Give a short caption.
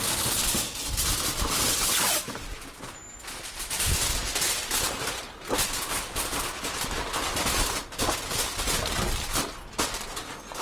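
Aluminum foil crinkling and crackling as it is wrapped around a whole smoked chicken, in dense stretches that swell and fade.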